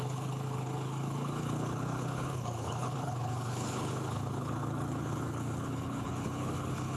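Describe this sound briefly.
A motorcycle engine running steadily while riding along a hill road.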